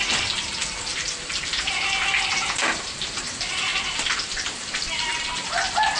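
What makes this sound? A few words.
frying food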